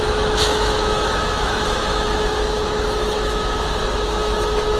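Electric blower fan running steadily, inflating a large inflatable lemon advertising blimp: an even rush of air with a constant hum and a higher steady whine.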